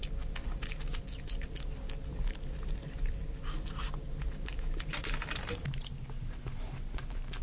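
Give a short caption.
Close-miked chewing and mouth sounds of a person eating, a dense run of small wet clicks and smacks.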